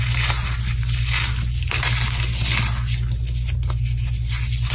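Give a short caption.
Hands crushing and crumbling dry floral foam crusted with dried paste and sprinkles.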